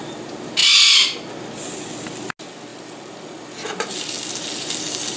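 Baked chicken pieces sizzling in hot juices on a metal baking tray as they are turned over with tongs, with a short loud hiss about a second in and a few light clicks of the tongs against the tray.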